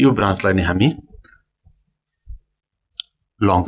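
A man's voice speaking for about a second, then a pause of roughly two and a half seconds with a faint soft knock and a brief click, then his voice again near the end.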